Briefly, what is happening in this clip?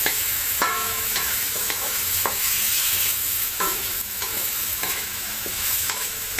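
Chicken pieces with garlic and onion sizzling in oil in a metal wok, stirred and scraped with a wooden spatula.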